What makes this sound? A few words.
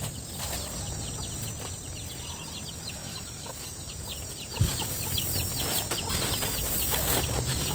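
rice grain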